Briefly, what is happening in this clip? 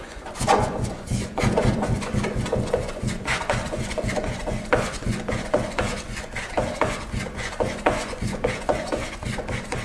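A spreader scraping and smearing body filler back and forth on a mixing board in quick, repeated strokes, mixing in the hardener.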